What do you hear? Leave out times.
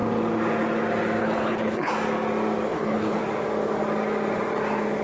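Steady mechanical hum of a distant motor holding a constant pitch.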